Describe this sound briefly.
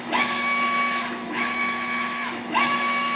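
Direct-to-garment (DTG) printer printing on a T-shirt: the print-head carriage shuttles back and forth.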